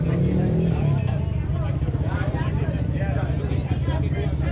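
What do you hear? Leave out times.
Busy street at night: a steady low rumble of motor-vehicle engines running close by.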